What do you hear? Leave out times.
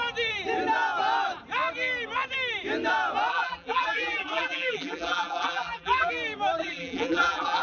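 A group of men chanting slogans loudly in unison, one shouted phrase after another in a steady call-and-chant rhythm.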